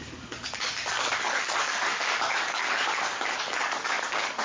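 Guests applauding, the clapping building up about half a second in and then holding at an even level.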